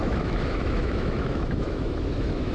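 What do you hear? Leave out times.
A vehicle running steadily, with wind rushing across the microphone.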